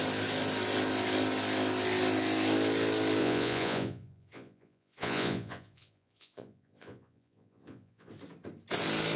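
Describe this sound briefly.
Catpower 4226 cordless impact wrench driving a screw into hard wood. It starts with a few short trigger pulses.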